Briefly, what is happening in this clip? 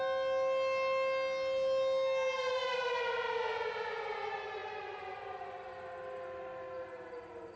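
Outdoor warning siren sounding a steady tone.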